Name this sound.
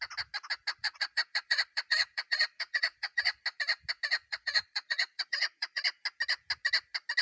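chukar partridge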